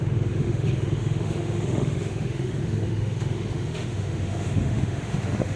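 A motor vehicle's engine running close by, a low steady rumble that slowly fades away.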